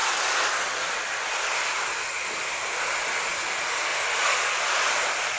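Water spray hissing steadily and pattering onto large broad plant leaves while the plants are watered.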